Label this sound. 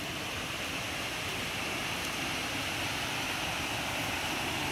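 weir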